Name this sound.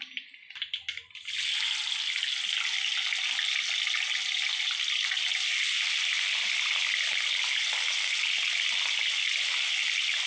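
frying oil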